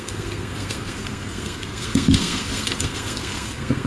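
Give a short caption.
Light metallic clicks and clinks from a brass padlock and steel lock picks being handled.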